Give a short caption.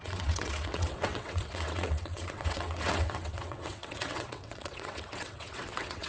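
Plastic mailing bag crinkling and rustling in irregular bursts as hands pull and twist at its sealed top, trying to tear it open.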